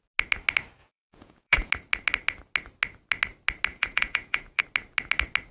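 Smartphone on-screen keyboard clicks, one short sharp tick per key tapped, in quick uneven runs while a search phrase is typed, with a pause of about a second near the start.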